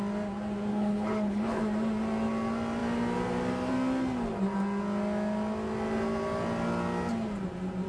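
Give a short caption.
Ferrari 360 Modena's V8 engine under hard acceleration, heard from inside the cabin. The revs climb and drop sharply again and again as the F1 paddle-shift gearbox changes gear, with steadier stretches between the pulls.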